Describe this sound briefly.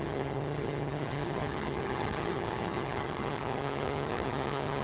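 Dirt modified race car's V8 engine at racing speed, heard from on board.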